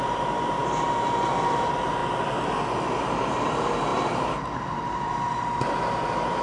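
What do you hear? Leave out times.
Hand-held gas torch burning with a steady rushing hiss as its flame heats a titanium die.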